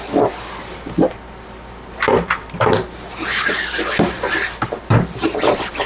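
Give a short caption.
Paper and craft materials being handled on a work table: short stretches of rubbing and rustling, with scattered light taps and clicks.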